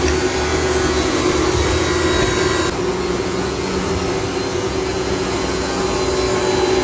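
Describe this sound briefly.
Failed A/C compressor pulley bearing on a VW Golf 6 GTI making a rough, steady grinding rub as the pulley turns.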